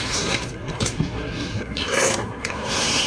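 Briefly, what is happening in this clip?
Close-up eating sounds: chewing and gnawing on braised pig's trotters and rice.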